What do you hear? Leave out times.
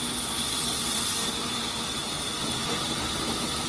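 Large vertical sawmill band saw running and cutting lengthwise through a crooked mahogany log: a steady, loud machine noise with a high ringing tone. The sound shifts a few times as the log is fed.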